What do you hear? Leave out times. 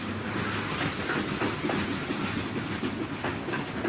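Loaded coal hopper cars rolling slowly past, their steel wheels clacking over the rail joints in a steady stream of sharp clicks over the rumble of the train.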